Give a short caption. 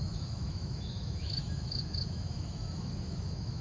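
Insects calling steadily in the surrounding vegetation: a constant high hum.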